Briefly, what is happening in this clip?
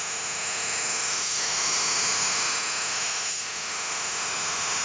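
Gravity-feed spray gun hissing steadily as compressed air atomises clear coat during spray passes.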